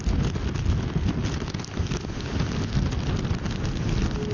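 Strong hurricane wind buffeting the microphone in a loud, uneven rumble, with a hiss of rain over it.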